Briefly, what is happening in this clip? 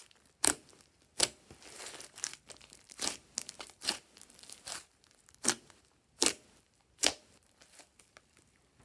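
Hands kneading, poking and stretching glossy slime: irregular sharp pops and crackles of trapped air bubbles bursting.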